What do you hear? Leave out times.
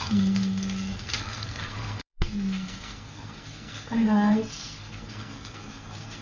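Meat sizzling on a yakiniku grill plate, a steady hiss with small crackles, with a few short voiced sounds over it.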